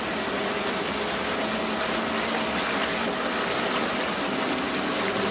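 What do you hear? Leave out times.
Electrolyte rushing into the Blue Arc machine's tank as it fills, a loud steady gush of liquid.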